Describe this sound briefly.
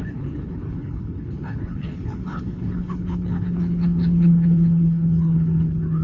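Boeing 737 airliner's cabin during landing rollout: a heavy rumble of the engines and the wheels on the runway.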